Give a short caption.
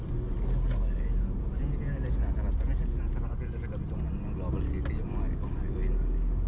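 Steady low rumble of a car driving, engine and tyre noise heard from inside the cabin.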